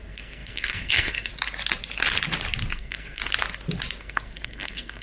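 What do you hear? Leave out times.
Foil Pokémon Celebrations booster pack wrappers crinkling as they are handled, and a pack being torn open, in irregular crackling bursts.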